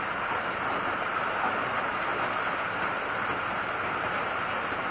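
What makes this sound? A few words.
rain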